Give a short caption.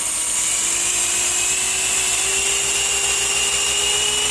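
Syma S107G micro remote-control helicopter's small electric motors whining as its coaxial rotors spin on a counter top without lifting off.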